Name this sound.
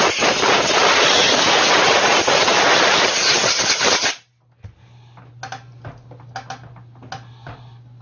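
hiss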